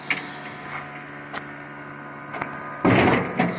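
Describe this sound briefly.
Shop fan humming steadily under scattered knocks and clanks of hands-on work on the car's body panels.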